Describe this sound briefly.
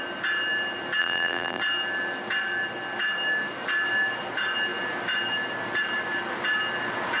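Metrolink bilevel commuter train moving past.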